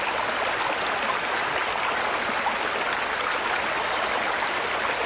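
Steady splashing and trickling of water from a backyard fountain.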